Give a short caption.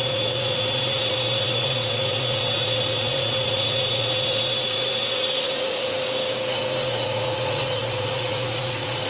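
Table saw running steadily while 3/4-inch plywood is fed through the blade: a constant motor hum and blade whine with the noise of the cut.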